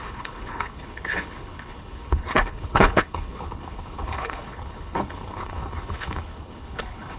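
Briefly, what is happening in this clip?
Plastic instrument cluster and its wire bundle with crimped quick-connect terminals being handled and pulled out of a car dash: scattered light clicks and rattles.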